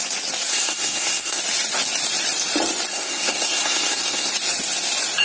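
Chopped onions sizzling in hot oil with mustard seeds in a kadhai: a steady hiss with a few faint clicks, cutting off suddenly near the end.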